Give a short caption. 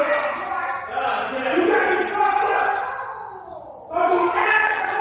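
A person yelling with long drawn-out cries and no clear words.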